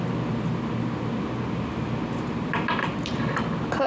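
Steady low hum of the room, with a few brief clicks and taps near the end from small items being handled at the fly-tying bench.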